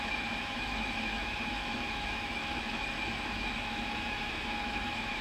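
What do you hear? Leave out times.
Electric food processor running steadily with a constant motor whine, blending minced meat with bulgur and onion into a smooth, dough-like paste.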